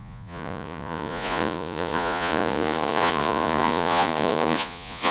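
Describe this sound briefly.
Skateboard wheels rolling on concrete, growing louder as the rider comes closer.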